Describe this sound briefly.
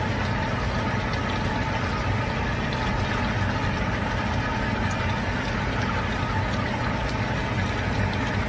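Pork adobo braising sauce simmering with boiled eggs in a frying pan, a steady bubbling over a constant low hum.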